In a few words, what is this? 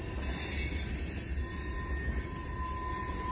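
train wheels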